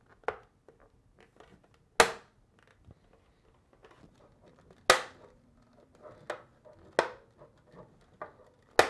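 Plastic locking tabs of a refrigerator dispenser shield's trim piece snapping into place one after another as the trim is pressed onto the shield. There are several sharp clicks a second or a few apart, three of them louder than the rest.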